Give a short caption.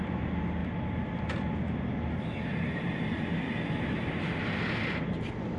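Steady low engine rumble of a vehicle barge under way.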